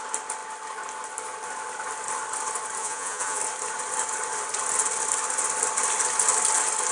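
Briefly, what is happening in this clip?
Thick tomato-based meat and vegetable stew simmering in a pan on an induction cooktop.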